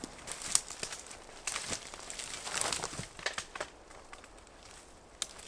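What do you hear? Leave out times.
Footsteps pushing through dry brush, leaves and twigs crackling and swishing irregularly.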